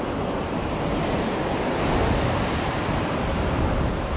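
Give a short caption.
Surf breaking and washing up a sandy beach in a steady rush, with wind blowing across the microphone.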